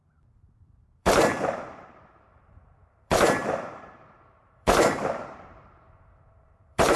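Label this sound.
rifle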